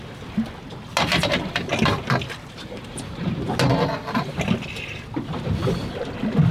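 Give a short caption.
Choppy sea water slapping and sloshing against a small boat's hull in irregular splashes, over a steady low rumble.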